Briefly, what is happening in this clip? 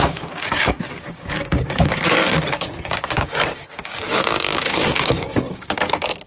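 Clear plastic shrink wrap being torn and pulled off a boxed set of Pokémon trading cards right at the microphone: irregular crinkling and crackling with handling scrapes.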